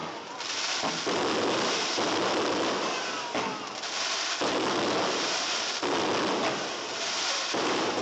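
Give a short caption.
Fireworks display.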